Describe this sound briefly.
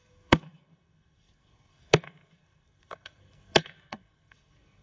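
Axe chopping into a log.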